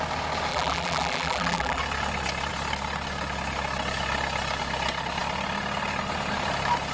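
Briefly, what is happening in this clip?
Diesel engine of an old crawler dozer running steadily as the machine creeps along, its note shifting a few times as engine speed changes.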